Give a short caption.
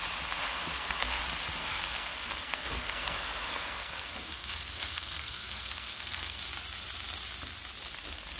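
Chopped green onion, onion, diced Spam, king oyster mushroom and rice sizzling as they stir-fry in hot oil in a nonstick pan; a steady frying sizzle.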